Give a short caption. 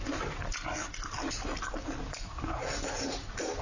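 Close-miked biting and chewing of a green tomato: a quick run of crisp, wet crunches.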